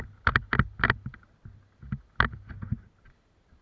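Running footsteps on a leaf-covered forest floor, thudding close to the microphone about three strides a second. They slow and thin out after about a second and a half, with a last strong thud near two and a half seconds in.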